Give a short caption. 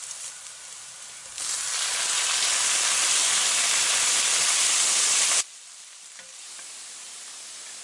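Sliced onion and carrot frying in hot oil in a nonstick pan.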